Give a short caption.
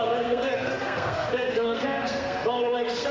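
Basketball game sound in a large gym: a ball bouncing on the hardwood court amid indistinct voices of players and spectators, with the room's echo.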